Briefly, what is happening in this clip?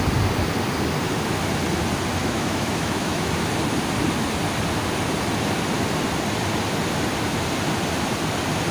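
Swift, swollen river rushing over a rocky bed.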